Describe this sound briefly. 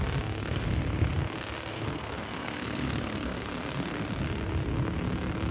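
Heavy off-road truck engines running under load as the trucks churn through deep mud, a continuous loud engine drone whose pitch shifts up and down.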